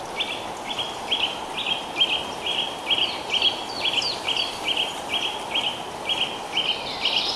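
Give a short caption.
Forest ambience.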